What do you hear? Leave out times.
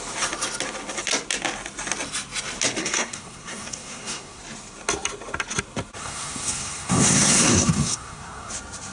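Hands handling a power adapter's cable and a plastic router on a wooden desk: scattered clicks, knocks and rustles.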